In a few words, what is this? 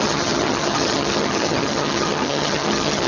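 chalkboard eraser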